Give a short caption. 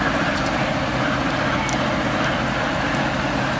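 TEM2 diesel shunting locomotive running steadily on the move: an even, continuous engine-and-running drone with a steady low hum.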